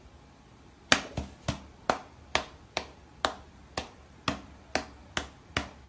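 A quick run of about a dozen sharp taps on a glass pane, two to three a second, as a cat pats with its paws at a hand pressed against the other side of the glass. The taps start about half a second in and cut off suddenly near the end.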